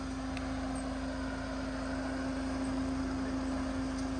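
Mahindra Scorpio N SUV's engine running at low revs as the vehicle crawls slowly down into a muddy rut: a steady hum that grows a little louder in the second half.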